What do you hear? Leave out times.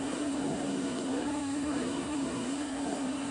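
Steady hum of a powered-up CNC machining centre, its motors and pumps running, made of several steady tones with one tone pulsing quickly on and off.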